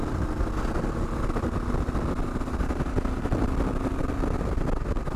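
2022 Kawasaki KLR650's single-cylinder engine running steadily at riding speed through a Lexx slip-on exhaust, with a low wind rumble on the microphone.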